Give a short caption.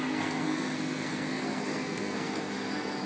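Combine harvesters' diesel engines running steadily in a continuous drone.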